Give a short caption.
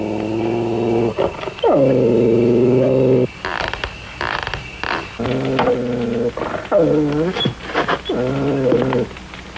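A dog growling in four long spells, with short knocks and scuffles between them.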